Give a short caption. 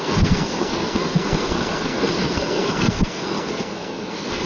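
Handheld hair dryer blowing during a blow-dry, a steady airy rush with a faint high whine, and irregular low buffeting as the airflow hits the microphone.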